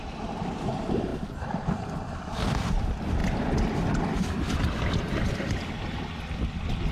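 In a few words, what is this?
wind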